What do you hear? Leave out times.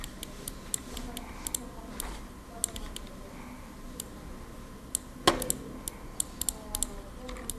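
Scattered clicks of a computer mouse and keyboard, light and irregular.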